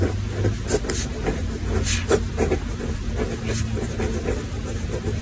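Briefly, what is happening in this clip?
A pen writing by hand on notebook paper: faint, irregular scratching strokes.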